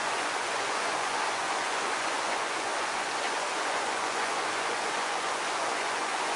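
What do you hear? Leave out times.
Water spilling and splashing steadily over a low, stepped waterfall of stone blocks into a shallow pool, a continuous even rush with no breaks.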